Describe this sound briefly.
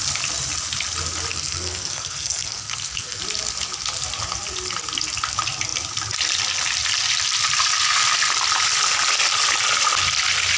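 Whole spice-coated fish deep-frying in hot oil: a dense sizzle full of small crackles.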